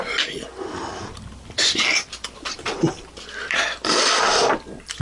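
Two sharp clicks of glass shot glasses set down on a table. Then gasps and long, breathy exhales from drinkers who have just downed a shot of neat scotch, reacting to its burn.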